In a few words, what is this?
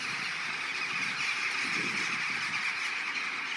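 bird flock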